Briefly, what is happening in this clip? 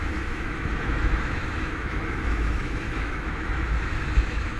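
Steady rushing hiss of skis sliding fast over packed snow, mixed with wind buffeting the microphone.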